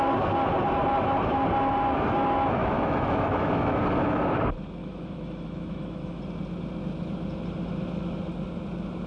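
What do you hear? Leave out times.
A motor vehicle running, with steady tones over the noise.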